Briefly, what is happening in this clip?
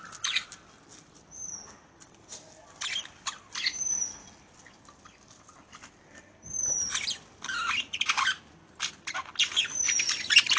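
Budgerigars chattering in scratchy warbling bursts, mixed with short whistled calls that slide downward in pitch.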